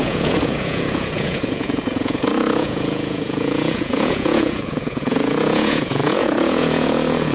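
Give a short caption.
Dirt bike engine heard close up from a helmet-mounted camera, revving up and falling back over and over as the throttle is opened and closed along a rough trail.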